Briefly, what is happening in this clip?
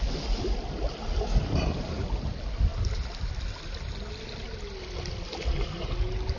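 Wind buffeting the microphone over a steady hiss of trickling water.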